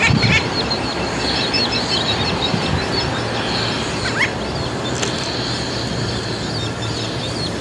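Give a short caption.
Terns and gulls calling at the water: a steady scatter of short, high chips.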